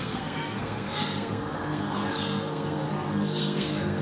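A bird chirping faintly, one short high call about every second, over a low steady hum that grows louder about halfway through. A single sharp knock comes right at the start.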